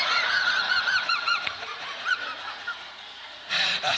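Audience laughing: a burst of laughter from many people that fades over about two seconds, then swells again near the end.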